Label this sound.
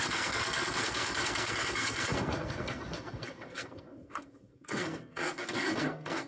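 engine starter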